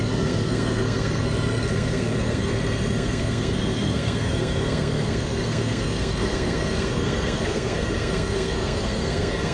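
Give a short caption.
Steady low engine hum over a continuous hiss, with the hum's pitch shifting a couple of times: a motor vehicle idling close by amid street traffic.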